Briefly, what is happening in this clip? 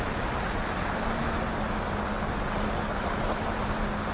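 Light aircraft in flight: steady engine and propeller drone buried in heavy wind rush on a microphone mounted outside the airframe.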